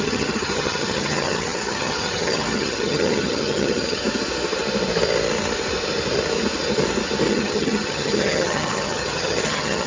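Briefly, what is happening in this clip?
Electric hand mixer running steadily, its twin beaters whipping cream in a stainless steel bowl.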